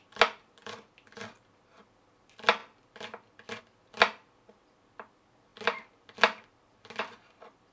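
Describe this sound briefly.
Kitchen knife slicing a Japanese leek against a cutting board.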